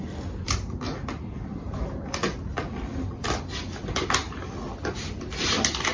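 Adhesive vinyl wrap being peeled off a car door by hand: irregular crackling clicks as the glue lets go, thickening into a denser crackle near the end.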